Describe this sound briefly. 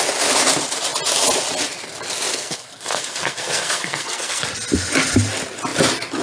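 Tissue paper rustling and crinkling as hands push it about inside a cardboard box, with scattered light knocks and taps on the box.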